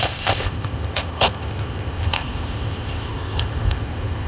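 Sharp little metallic clicks from a bolt being threaded by hand into a steel stereo mounting bracket and an Allen wrench being set in its head: about five clicks in the first couple of seconds, then only faint ticks, over a low steady hum.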